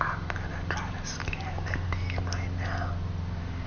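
A man whispering close to the microphone, in breathy, hissing bursts, over a steady low hum.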